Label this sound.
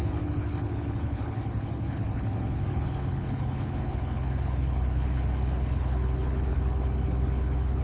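bus engine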